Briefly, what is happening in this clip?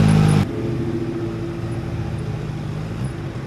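Sport bike engine running as the bike rides by.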